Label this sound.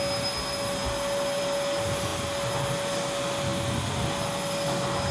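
vacuum cleaner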